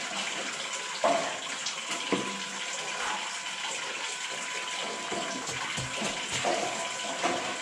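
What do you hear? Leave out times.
A hammer knocking on chunks of quartz vein rock a few times, sharp single knocks over a steady rushing hiss.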